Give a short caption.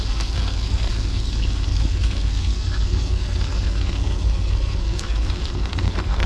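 Battered morel mushrooms sizzling in hot margarine in a cast iron skillet: a steady frying hiss with scattered small crackles as more pieces are laid in, over a low rumble.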